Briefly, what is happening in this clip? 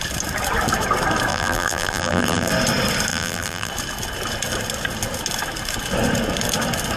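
Underwater sound of scuba diving.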